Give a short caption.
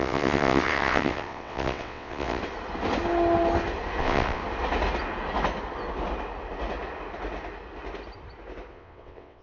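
Class 158 diesel multiple unit running on the line, its wheels clicking rhythmically over the rail joints.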